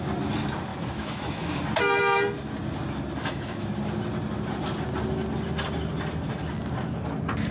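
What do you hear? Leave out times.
Steady engine and road rumble inside a moving intercity bus.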